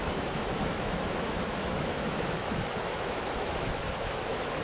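Steady rush of flowing water, a continuous even noise.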